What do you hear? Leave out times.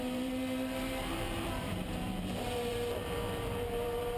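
Race car engine heard from inside the cockpit, revving up through the gears with a drop in pitch at each upshift.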